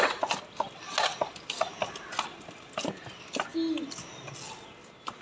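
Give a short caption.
Hands kneading whole-wheat dough in a steel bowl.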